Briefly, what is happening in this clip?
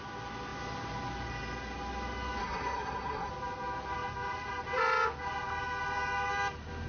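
Vehicle horns honking from a passing convoy.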